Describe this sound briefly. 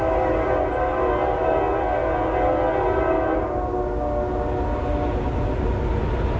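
Locomotive horn on the leading Union Pacific AC44CWCTE sounding the grade-crossing signal: two long blasts, a short one and a long one.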